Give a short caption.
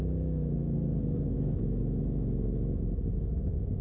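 Polaris RZR side-by-side's engine running under way on a dirt trail, heard from inside the open cab as a steady, heavy rumble.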